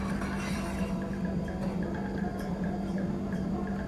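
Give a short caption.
Metal spoon stirring and scraping in a stainless steel saucepan of jaggery melting into syrup, with light clinks against the pan. A steady low hum runs underneath.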